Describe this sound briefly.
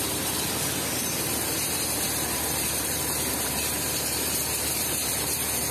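Steady, loud drone of an asphalt mixing plant's machinery: electric drive motors and conveyors running, mixed with the diesel engines of a wheel loader and a dump truck.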